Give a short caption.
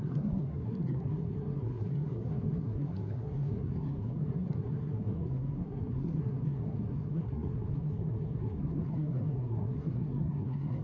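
Steady low rumble of cabin noise inside an Airbus A350-900 in flight: airflow and its Rolls-Royce Trent XWB engines.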